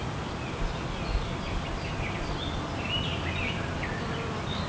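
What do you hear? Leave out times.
Forest birdsong: several small birds chirping and calling in quick, scattered short notes throughout, over a steady low background rumble.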